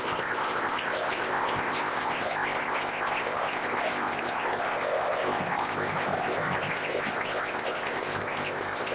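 A large audience applauding steadily, with a few voices calling out among the clapping.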